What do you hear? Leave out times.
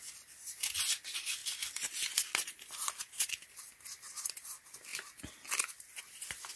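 Sandpaper rubbed by hand over the scuffed EVA foam of a Yeezy Foam Runner, water-sanding the scratches down.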